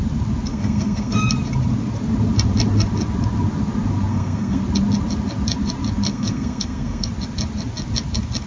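Dip pen nib scratching on paper in short quick strokes: faint clusters of small ticks, thickest from about halfway through, at around five or six a second. A low steady room hum runs underneath.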